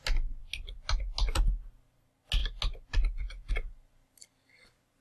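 Computer keyboard typing: two quick runs of keystrokes with a short pause between them, stopping about three and a half seconds in.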